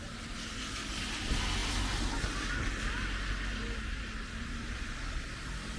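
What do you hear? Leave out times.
Heavy rain on a wet street with a car driving past on the soaked road.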